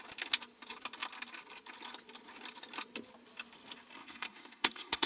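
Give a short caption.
Hand tools working at the metal screws and canopy of a ceiling light fixture: a steady scatter of small irregular clicks, taps and rattles.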